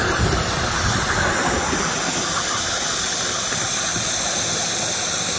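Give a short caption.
5-inch gauge live-steam GWR 15xx pannier tank locomotive running along the track with steam hissing.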